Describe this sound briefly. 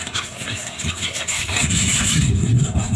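Several people rubbing down the surfaces of cement planter pots by hand, a fast scratchy scraping of many overlapping strokes that eases off briefly a few times.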